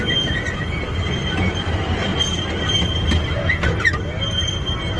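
Ride-on miniature train running along its track, heard from aboard: a steady rumble of wheels on rail under a high, steady wheel squeal, with a short sliding squeal about four seconds in.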